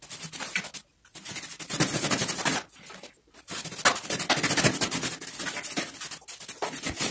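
A brush scrubbing dust off a bicycle's frame and wheel in quick scratchy strokes. The strokes come in short runs, with two longer spells of rapid scrubbing in the middle.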